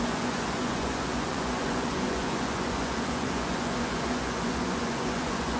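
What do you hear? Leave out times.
Powder-coating spray booth's extraction running with an electrostatic powder gun spraying: a steady rush of air with a faint low hum underneath.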